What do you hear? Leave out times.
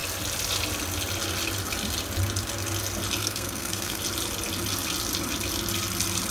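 Kitchen tap running into a stainless steel sink, pouring onto boiled broccoli in a plastic colander.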